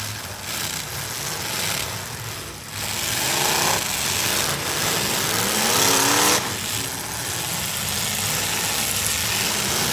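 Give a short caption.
Several demolition derby trucks' V8 engines running hard together.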